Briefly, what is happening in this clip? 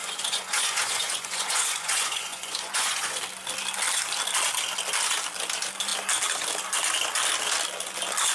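Many tiny Micro Drifters toy cars rolling on their ball-bearing undersides down a plastic gravity track.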